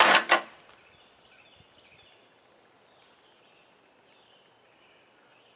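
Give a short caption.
Hammer blows on an old lawnmower's steel wheel axle held in a vise, knocking a rust-bound wheel off.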